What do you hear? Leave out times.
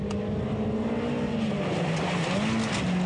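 Several folkrace cars racing on a dirt track, their engines revving up and down in overlapping notes as they accelerate and lift for the corners.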